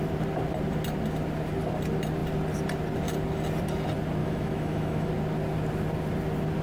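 Steady low machine hum, like a fan or other small motor, with a few faint clicks and taps from a hand working on a metal engine mount.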